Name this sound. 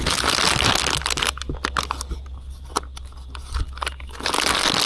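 plastic bag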